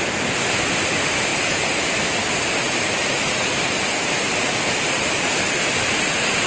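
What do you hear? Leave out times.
Steady rushing of a fast, turbulent, muddy floodwater river: a rain-fed flood surge (cold lahar) that is still growing.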